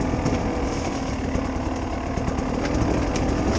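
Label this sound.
dirt bike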